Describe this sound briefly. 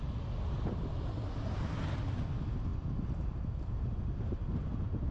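Car on the move: steady low rumble of road and engine noise with wind buffeting the microphone.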